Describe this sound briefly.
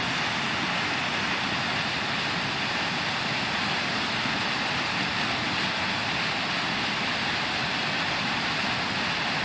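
Muddy floodwater of a river in spate pouring over a weir: a loud, steady rush of churning water.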